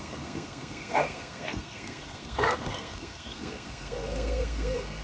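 A Briard dog gives two short barks about a second and a half apart, then soft, low cooing calls come in the background near the end.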